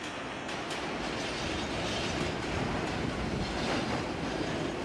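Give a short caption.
New York City subway train running along the track.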